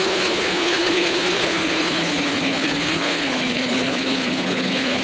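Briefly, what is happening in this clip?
Motorcycle engine running at road speed under heavy wind and road noise, its pitch sinking and rising again as the rider eases off and opens the throttle through the bends.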